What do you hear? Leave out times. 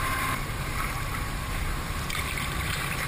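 Steady drone of a tugboat's engine with a high hum, heard close by from a kayak.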